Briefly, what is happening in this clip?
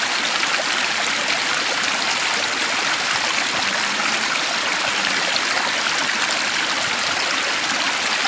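Small forest stream splashing over mossy rocks in a low cascade: a steady, unbroken rush and trickle of water.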